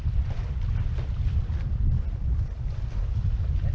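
Wind buffeting the microphone in an unsteady low rumble, over water rushing and spraying along the hulls of a sailing Viper catamaran.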